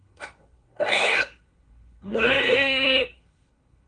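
A conure giving three loud, harsh screeching calls: a short one, then two longer ones, the last lasting about a second.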